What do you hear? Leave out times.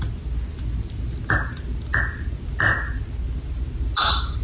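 A small facial suction cup being flash-cupped around the lips, popping sharply each time it is pulled off the skin.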